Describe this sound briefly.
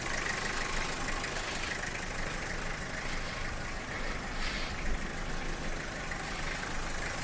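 1992 Toyota Hiace's 2.4-litre four-cylinder diesel idling steadily.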